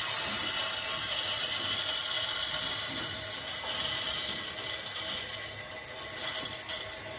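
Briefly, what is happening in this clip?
Water hissing through a partly opened main ball valve and copper supply pipe as the drained house plumbing refills.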